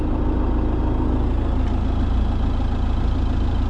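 Motorhome's automatic levelling jacks running, a steady low hum as they lift the vehicle, with a higher tone that fades out about a second in.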